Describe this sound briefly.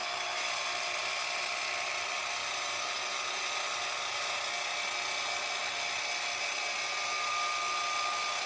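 Angle grinder with an abrasive disc, held in a homemade jig, cutting into a steel plate: a steady high whine over a grinding hiss that holds unchanged.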